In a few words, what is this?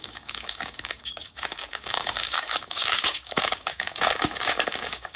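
card pack wrapper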